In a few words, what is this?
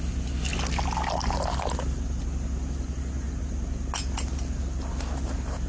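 pouring liquid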